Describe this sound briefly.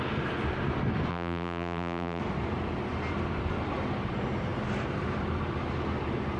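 EMD SD80ACe diesel-electric locomotive's 20-cylinder two-stroke engine working hard as a rear helper, pushing a loaded iron-ore train up a steep grade, over the steady rumble of the ore wagons rolling.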